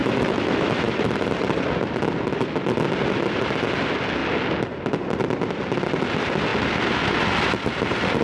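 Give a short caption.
Fireworks display.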